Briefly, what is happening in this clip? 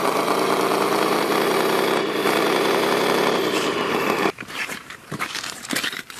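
Radio-controlled tipper truck's engine sound running with a steady rhythmic chug.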